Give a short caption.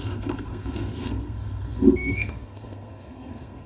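Plastic and aluminium parts of a small tripod being handled as a broken leg clip is refitted with a rubber band: scattered light clicks and taps.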